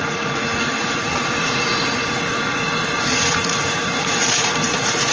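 Steady background hum with a few steady tones, and a few short crinkling rustles in the second half as hands in thin plastic gloves work stuffing into a whole chicken.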